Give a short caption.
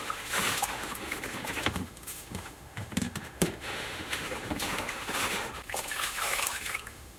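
Water sloshing and splashing in a metal basin as hands wash asparagus, in repeated bursts with quieter pauses between.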